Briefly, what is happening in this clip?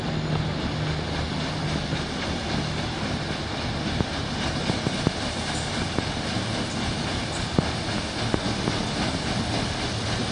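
A paddle steamer going by at low speed.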